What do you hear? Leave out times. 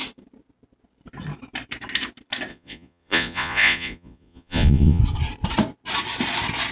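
Small household items being handled on a table: clinks, scrapes and rubbing of metal and glass in several short, irregular bursts.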